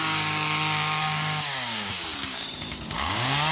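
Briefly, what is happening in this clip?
Stihl FS85 two-stroke trimmer engine driving a hedge trimmer attachment.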